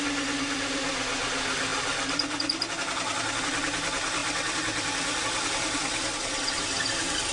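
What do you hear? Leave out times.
Power tool cutting through a fiberglass-and-plywood boat dash in several takes, its motor pitch wavering under load.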